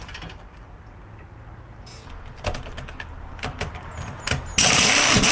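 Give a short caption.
Hand tools working on a van's wheel nuts: ratcheting clicks and rattles, with a few short loud bursts.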